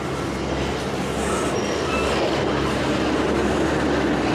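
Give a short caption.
Intermodal freight cars, trailer flatcars and double-stack container cars, rolling past on the rails. A steady rumble of steel wheels on track.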